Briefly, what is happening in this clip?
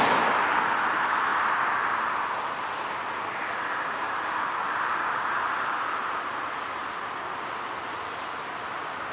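Jet engine noise from a landing Boeing 747-8F's four GEnx-2B turbofans.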